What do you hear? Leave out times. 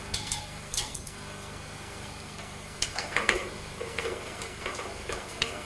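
Screwdriver driving small screws into the steel drive cage of a PC case to fix a CD-ROM drive: light metal-on-metal clicks and scrapes that come in a few short clusters.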